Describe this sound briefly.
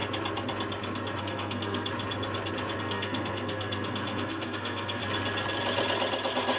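Metal lathe running with a steady low hum.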